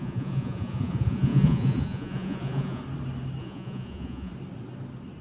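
A motor vehicle's engine running, a steady low hum that grows louder to a peak about one and a half seconds in and then slowly fades.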